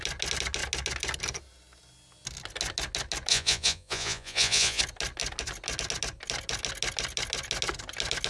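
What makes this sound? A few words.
typewriter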